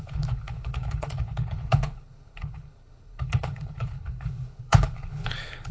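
Typing on a computer keyboard: a quick run of key clicks, a pause of about a second midway, then more keystrokes with one sharper click near the end.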